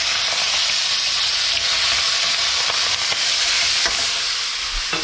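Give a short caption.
Chicken thighs sizzling steadily as they sear in hot oil in a stainless-steel skillet.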